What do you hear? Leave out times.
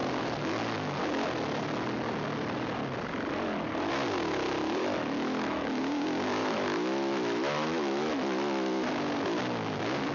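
Yamaha YZ450F four-stroke single-cylinder motocross engine, heard from the rider's helmet camera, running loud under hard riding, its pitch rising and falling as the throttle opens and closes.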